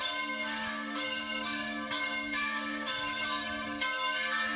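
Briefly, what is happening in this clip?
Full peal of three swinging church bells tuned a', c'', d'': two St. Florian bells cast in 1956 and a 1923 Böhler cast-steel bell, ringing together in a continuous, overlapping stream of strokes.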